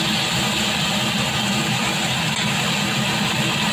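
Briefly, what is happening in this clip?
Lamb chops sizzling steadily in a ridged grill pan over a steady low hum.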